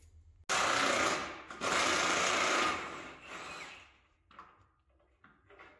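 A handheld cordless power tool is run in two bursts of about a second each on a steel truck frame rail, then winds down over about a second.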